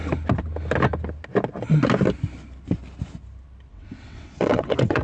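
Hard plastic trim knocking and clicking as the cabin-filter cover under the dashboard is worked back into place by hand: scattered sharp knocks, a lull in the middle, then a dense flurry of them near the end.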